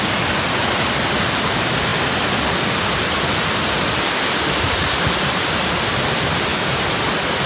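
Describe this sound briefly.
Steady rushing hiss of water falling over the cascades of Shiraito no Otaki falls, growing gradually louder.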